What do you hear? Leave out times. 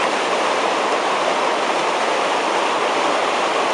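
Steady rush of whitewater churning through a standing wave and hole in a concrete whitewater channel, an even, unbroken noise of turbulent water.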